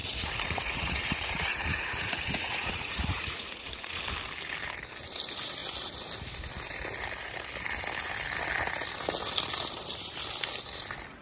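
Water jetting from a garden hose and splashing onto grass and plants: a steady hissing spray that cuts off abruptly near the end.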